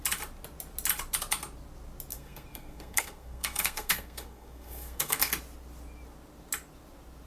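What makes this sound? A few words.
keyboard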